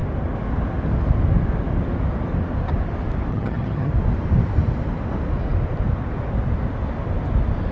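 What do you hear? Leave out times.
Outdoor city ambience heard from high above: a steady distant hum of traffic, with wind buffeting the microphone in gusty low rumbles that come and go.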